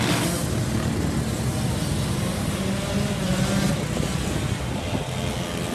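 Motorcycles and quad bikes running at low speed as they pass one after another, a steady mix of engines.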